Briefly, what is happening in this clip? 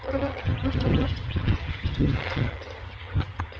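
A flying insect buzzing briefly close by, wavering in pitch, with soft footsteps and brush rustling now and then.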